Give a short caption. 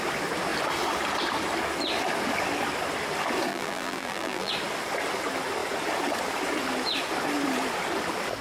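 Shallow rocky stream running, with splashing as people wade through the water.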